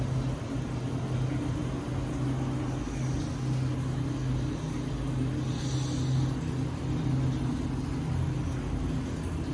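Supercharged 427 ci LS V8 with a 2.9 L Whipple blower idling steadily, with a single sharp click near the end.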